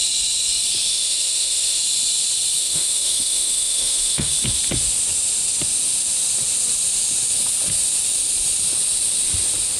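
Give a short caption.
Steady high-pitched chorus of insects such as crickets or cicadas.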